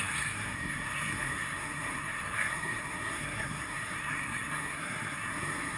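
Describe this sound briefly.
Skis sliding and scraping over packed snow.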